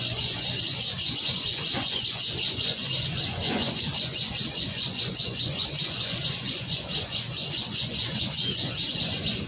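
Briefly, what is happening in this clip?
A steady chorus of fast, high-pitched chirping.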